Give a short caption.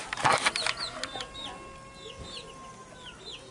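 Baby chicks peeping: a string of short, high, falling cheeps, with a few brief rustles among them.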